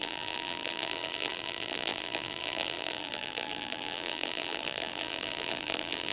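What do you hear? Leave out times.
Small brushed DC motor salvaged from a toy helicopter, driven through an L298N motor controller, running with a steady high whine. The pitch dips and recovers a couple of times as its speed is varied by the light falling on a light-dependent resistor.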